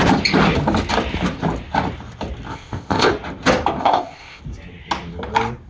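Hand tools knocking and clanking against metal car parts in an irregular run of sharp knocks, with indistinct voices between them.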